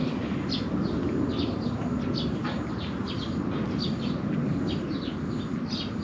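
A cat grooming itself close up: a run of short rasping licks of its tongue on its fur, about two or three a second, over a steady low rumble of outdoor background. A single soft knock sounds right at the start.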